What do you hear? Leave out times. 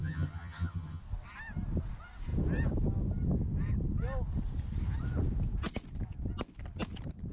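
A flock of snow geese calls constantly, with many short, high honks, over a heavy rumble of gusting wind on the microphone.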